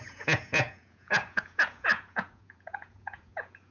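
People laughing hard in a rapid string of short bursts, which grow weaker and breathier in the second half.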